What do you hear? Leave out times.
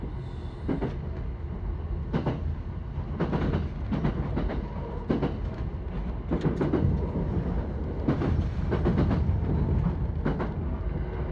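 Running sound of a JR East E129 series electric train: a steady low rumble of wheels on rail, with repeated clicks and knocks as the wheels pass rail joints.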